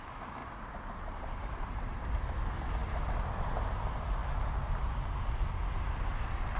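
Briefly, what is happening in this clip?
Boeing 737-900ER's CFM56-7B turbofan engines at takeoff thrust.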